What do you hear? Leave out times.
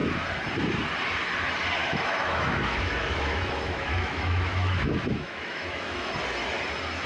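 Twin rear-engined jet taxiing on the runway, its turbofans running at low thrust with a steady hissing whine. Irregular low thumps run underneath it.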